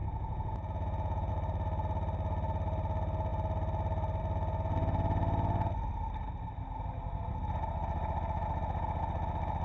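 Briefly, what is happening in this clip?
Motorcycle engine running under way, heard through the dashcam's built-in microphone.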